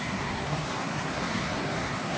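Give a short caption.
Reversible concrete drum mixer running steadily, its engine droning at a constant pitch.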